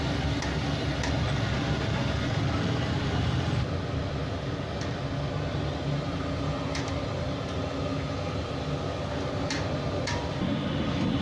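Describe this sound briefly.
Hot oil sizzling in a large street-food kadai of deep-frying chicken, over a steady machine-like hum.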